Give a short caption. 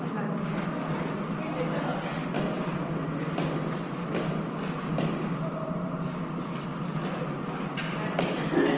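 Eton Fives ball struck by gloved hands and hitting the court walls: a handful of sharp knocks.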